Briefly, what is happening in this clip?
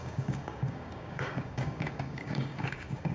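Irregular small plastic clicks and snaps as the plastic housing of an Aspera F28 flip phone's display half is pried apart with a thin tool.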